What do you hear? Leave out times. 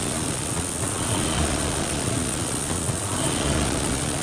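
Concept2 indoor rowing machine's air-resistance flywheel whooshing as it is driven through hard strokes.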